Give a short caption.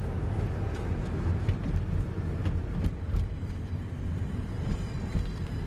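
Steady low rumble of a car driving, road and engine noise, with a few faint clicks.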